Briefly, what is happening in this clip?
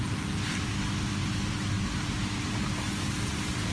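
Plain pappadoms deep-frying in a pan of hot oil.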